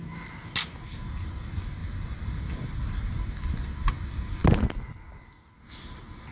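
A few sharp knocks and clicks, one about half a second in and the loudest about four and a half seconds in, over a faint low rumble.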